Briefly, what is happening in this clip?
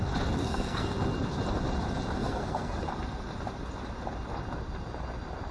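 A vehicle driving on a rough back road: steady rumble of engine and tyres, with scattered knocks and rattles.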